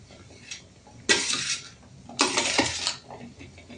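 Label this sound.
spoon and bowl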